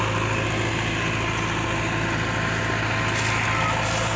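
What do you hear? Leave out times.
JCB 3DX backhoe loader's diesel engine running steadily close by while the backhoe arm scoops water.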